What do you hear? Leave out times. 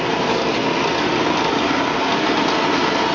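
Continuous peanut fryer machinery.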